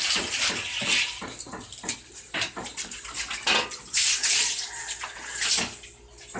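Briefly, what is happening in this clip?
Wafer batter hissing and sizzling on hot hinged iron barquillo plates over gas burners, in two loud bursts, with many light metal clicks and clanks as the plates are opened and shut.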